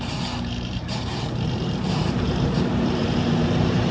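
The spin-timer knob on an XtremePowerUS twin-tub portable washer is wound in three short twists. Then, about two seconds in, the spin dryer's motor starts and runs with a steady hum.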